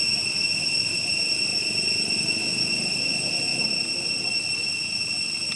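Steady high-pitched whine with several overtones, held unbroken over a low, even rumble of outdoor noise; a faint click near the end.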